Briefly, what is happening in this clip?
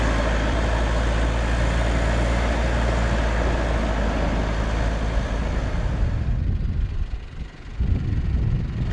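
Pickup truck driving on a rough dirt track: a loud, steady drone of engine and road noise with a low engine hum.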